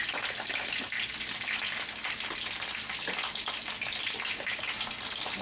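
Sweet Italian sausages frying in oil in a skillet: a steady sizzle with many small crackling pops.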